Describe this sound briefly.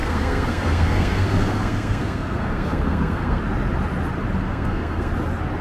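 City street ambience with traffic.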